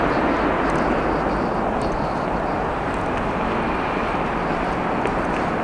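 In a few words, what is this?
road traffic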